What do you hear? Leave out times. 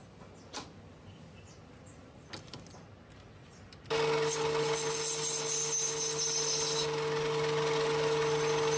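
A few light metal clicks as a quick-change tool holder is handled and fitted.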